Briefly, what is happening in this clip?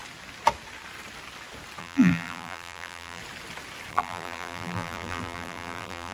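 Stainless steel stovepipe knocking and clicking now and then as it is handled and fitted into place from a stepladder, over a steady hiss.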